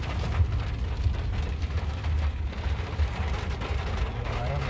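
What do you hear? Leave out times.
Heavy rain falling on a car's roof and windshield, heard from inside the cabin, a dense steady patter of drops over the low rumble of the moving car.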